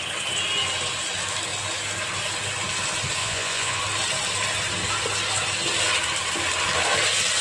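Wooden spatula stirring raw pulao rice in hot oil in a nonstick pan: a rough scraping rustle of grains that grows louder about six and a half seconds in, with a single knock near the end. Before the stirring, only a low steady hum.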